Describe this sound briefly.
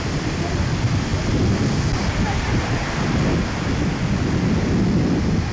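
Devil's Throat cataract of Iguaçu Falls: a loud, steady rush of massive falling water.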